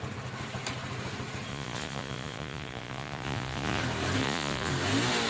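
TVS Victor motorcycle's single-cylinder four-stroke engine idling steadily. It keeps running while the handlebar is swung, the sign that the repaired broken wire in the headlamp wiring no longer cuts the ignition when the steering turns.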